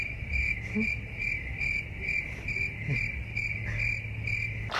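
Cricket chirping in a steady high-pitched rhythm, about two chirps a second, ending in a brief loud rush of noise near the end.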